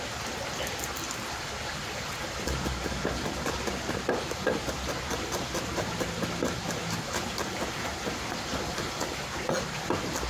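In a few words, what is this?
kitchen knocks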